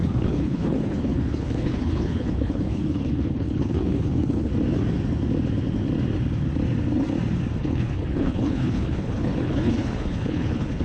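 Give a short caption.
Several MX2 motocross bikes' engines running together in a dense, steady drone.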